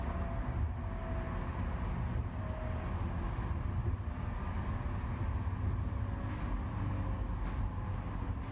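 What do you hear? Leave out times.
Interior running noise of an Alstom Citadis Dualis tram-train on the T11 Express: a steady low rumble of wheels on rail.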